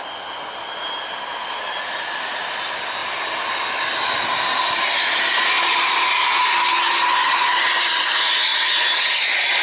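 Highway traffic: tyre and engine noise of passing vehicles, building over several seconds and loudest in the second half, then dropping away near the end.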